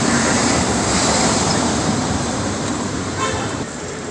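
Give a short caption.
Street traffic noise.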